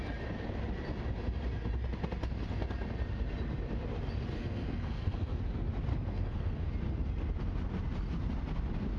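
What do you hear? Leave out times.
Freight train cars, tank cars and autoracks, rolling past in a steady rumble, their wheels clacking over the rail joints.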